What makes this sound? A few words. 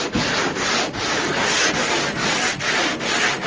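hand sanding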